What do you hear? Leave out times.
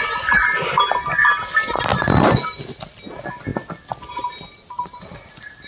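Bells on fighting bulls clanking and jangling.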